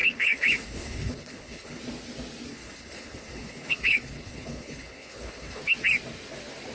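Bulbul chirping in three short clusters of sharp, high notes: three notes about half a second in, then two, then two more near the end. A steady rushing noise runs underneath.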